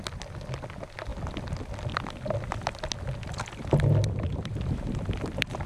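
Rain falling, with many sharp, close drop hits over a steady low rumble; a dull thump about four seconds in.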